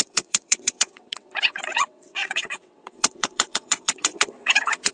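Wooden baton striking the spine of a fixed-blade survival knife (LW Knives Seeker II) lodged in a spruce log, splitting off a piece: quick, light taps about six a second, in three runs with short pauses between.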